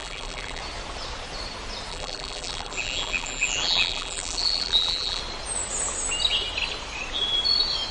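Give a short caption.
Birds chirping in short, quick phrases over a steady hiss of background noise.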